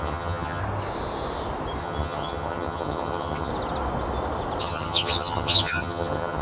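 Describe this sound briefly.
Dunnock singing.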